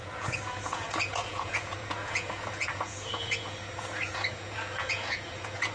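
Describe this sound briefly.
Baby lovebird chicks making short, irregular chirps and squeaks, with a faint steady low hum underneath.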